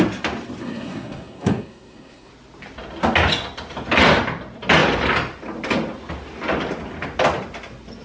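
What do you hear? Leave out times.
Clicks, knocks and light rattles of food containers being set onto refrigerator shelves and clear plastic crisper drawers being handled. They come in clusters, with the sharpest knocks standing out singly and short lulls in between.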